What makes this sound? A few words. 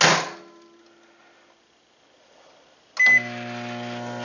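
microwave oven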